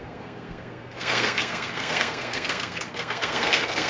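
A plastic bag of tortilla chips being handled and opened, a loud crinkling full of sharp crackles starting about a second in.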